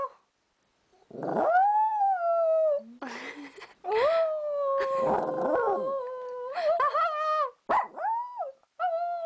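A Maltese dog howling, 'singing' in a run of wavering, pitched howls that rise and then fall. There is a howl of about a second and a half, then a long one of more than three seconds, then two shorter ones near the end.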